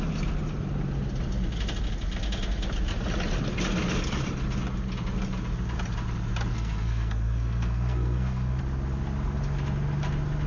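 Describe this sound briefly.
Toyota Landcruiser 79 Series ute's engine heard from inside the cab while driving on a gravel road.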